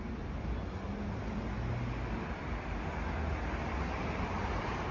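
Steady city road-traffic noise, a low rumble of passing vehicles that grows a little louder about a second in.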